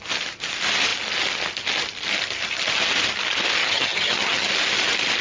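Clear plastic garment packaging crinkling and rustling steadily as a folded cloth garment inside it is handled and pulled out, growing louder in the second half.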